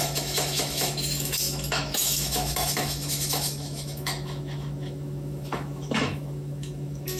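A metal measuring spoon scooping from a small baking powder tin, giving a scatter of light clicks, taps and scrapes, the sharpest about two seconds in. A low steady hum sits underneath.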